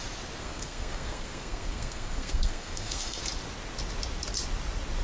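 Computer keyboard and mouse clicks, light and scattered, with a quick run of taps about three seconds in, as a login password is typed in and submitted.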